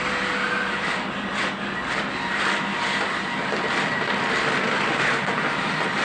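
The small electric drive motors of a scale-model mountain wheelchair prototype run with a steady whine as it drives across carpet and climbs over a crumpled cloth.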